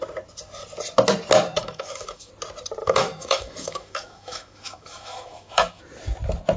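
Hands handling a wifi router's case on a table: scattered sharp clicks and knocks with rubbing in between, and a dull low bump near the end.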